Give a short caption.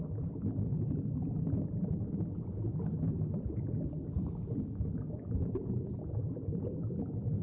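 Steady low underwater rumble, as a diver's camera picks it up.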